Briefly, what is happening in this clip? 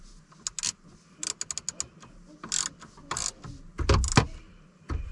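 Irregular clicks, rattles and knocks of plastic and metal parts as a new shift lever is worked into a GM truck's steering column.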